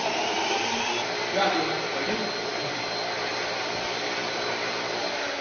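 High-speed soil-dispersion stirrer, a single-spindle drink-mixer type, running at 10,000 to 12,000 rpm as it stirs a soil and distilled-water suspension in its metal cup to disperse the clay. It cuts in abruptly at the start and then runs steadily, a motor hum with several tones over a loud rush.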